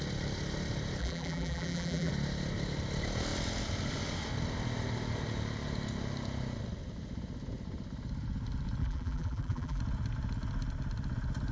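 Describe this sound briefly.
Honda CRF450RL dirt bike's single-cylinder four-stroke engine running under way on a dirt trail, its note rising and falling with the throttle.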